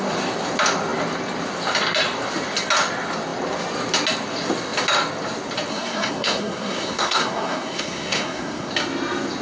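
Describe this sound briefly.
Pro-Tools manual tube bender being worked by hand.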